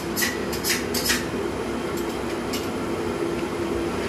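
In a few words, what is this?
dishes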